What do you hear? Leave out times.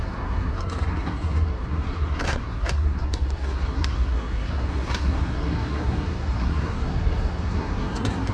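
Loop Colors aerosol spray paint can hissing against a wall.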